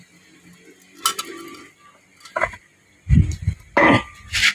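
Metal clinks and dull knocks from a planetary gear carrier with three planet gears being worked down by hand into a Mahindra Yuvo 575 tractor's rear-axle final-drive housing, its gears knocking into mesh. The clinks come one at a time, the loudest about four seconds in.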